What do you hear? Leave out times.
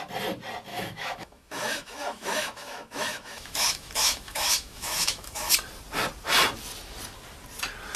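Hand tools rasping and shaving along a wooden guitar neck as its facets are carved down to a rounded profile.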